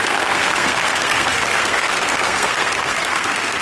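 Large audience applauding: dense, continuous clapping that eases slightly near the end.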